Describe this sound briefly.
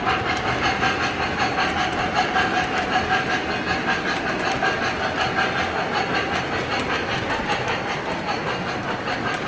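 O-gauge model steam train running past: wheels clicking over the rail joints and the locomotive's sound system chuffing and hissing, fading slowly as it moves away.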